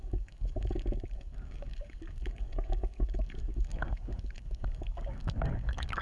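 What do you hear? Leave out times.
Water sloshing and gurgling, heard muffled from a camera held underwater, over a steady deep rumble. Several louder splashing, bubbling bursts come and go.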